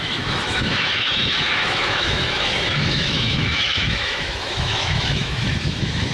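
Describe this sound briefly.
GWR Castle Class four-cylinder 4-6-0 steam locomotive working hard as it approaches with a train of coaches, its exhaust beats coming in a continuous rhythmic chuffing.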